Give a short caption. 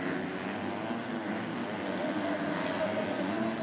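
Engines of MX2 motocross bikes racing, their pitch rising and falling as the riders rev through the corners.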